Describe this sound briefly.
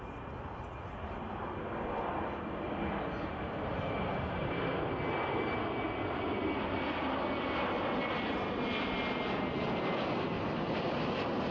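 Airbus A330 twin-engine jet airliner climbing out after take-off and passing overhead.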